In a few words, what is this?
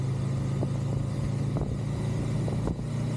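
motorcycle engine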